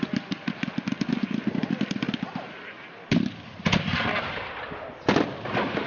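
Fireworks display: a rapid string of sharp launch pops, about ten a second, for the first few seconds. Then come several louder bangs, each followed by crackling and hiss.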